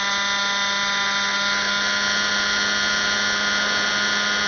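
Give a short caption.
Electric motor and spinning propeller of a Dynam Hawk Sky RC plane, heard close up from a camera mounted on the plane in flight. It makes a steady buzzing whine that holds one pitch, with air rushing past underneath.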